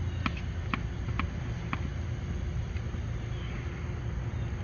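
A tennis ball being bounced on a hard court before a serve: about five faint taps roughly two a second, dying out after two seconds, over a steady low outdoor rumble.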